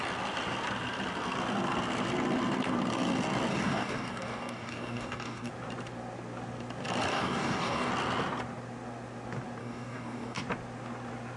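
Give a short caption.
HO scale model freight train running on sectional track behind a 1960s-built 0-6-0 steam switcher model: cars rolling and clattering over rail joints and turnouts, with a steady hum underneath and several sharp clicks.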